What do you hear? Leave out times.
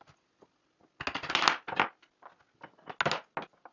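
Small pine wall blocks of a mouse maze knocking and scraping on the maze board as they are picked up and set down in new places.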